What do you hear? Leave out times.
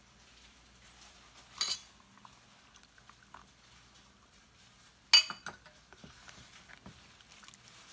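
Ladle knocking and clinking against the rim and sides of a metal soup pot while stirring vegetables in broth: a few sharp clicks.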